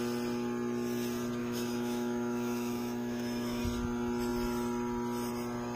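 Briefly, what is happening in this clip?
A steady electrical hum with a stack of evenly spaced overtones, unchanging in pitch and level, with a faint knock or two.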